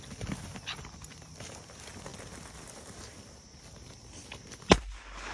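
A single sharp, loud gunshot about five seconds in, a training shot fired to introduce a young German shorthaired pointer to gunfire during a bump and chase. Faint footsteps are heard before it.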